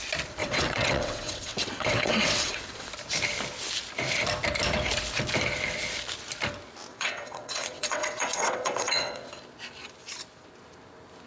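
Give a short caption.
Spindle-nut socket and wrench working the front spindle nut of a Dana 44 axle loose.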